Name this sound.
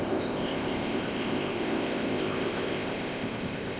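steam locomotive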